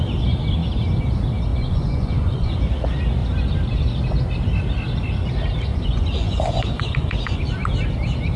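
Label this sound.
birds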